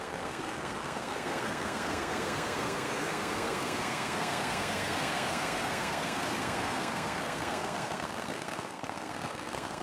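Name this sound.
firecrackers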